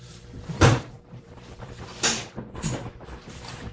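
A short knock about a second in, then a few lighter clicks a little later, over faint room hum.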